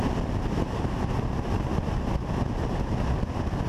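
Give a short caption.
Motorcycle riding at a steady pace, its engine running under a constant rush of wind on the microphone.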